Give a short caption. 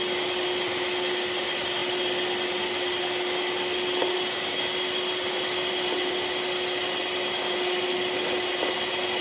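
Electric hand beater whipping cream in a bowl, its motor running at one steady speed.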